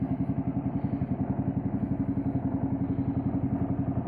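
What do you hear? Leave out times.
Engine of a Motocar motorcycle-type cargo tricycle idling steadily at an even, rapid pulse.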